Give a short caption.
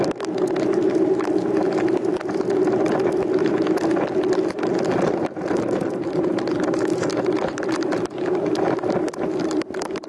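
Steady vehicle engine drone, running at an even speed with a constant low hum and brief dips in level.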